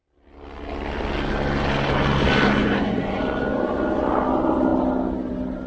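Propeller aircraft engine passing overhead, its drone growing louder and then fading away.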